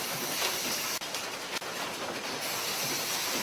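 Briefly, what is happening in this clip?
Automatic syringe production machinery running.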